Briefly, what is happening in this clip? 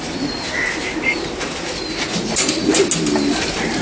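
Indian fantail pigeons cooing, a run of repeated rising-and-falling coos in two long spells. A few sharp clicks fall in the quieter stretch between the spells.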